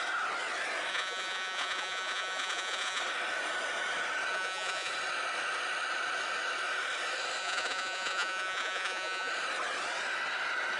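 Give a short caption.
Hose-fed gas soldering torch burning with a steady hiss as its flame heats the copper sweat joints of a Taco zone valve for soldering. The tone shifts briefly a few times as the torch is moved.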